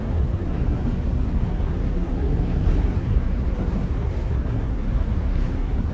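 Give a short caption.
Wind blowing across the microphone as a steady low rumble, over choppy river water slapping against a pier, with a few faint splashes.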